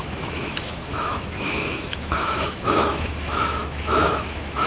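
Hands crumbling and rubbing a clump of dug soil to find a detected target, a soft rhythmic scratching about every half second.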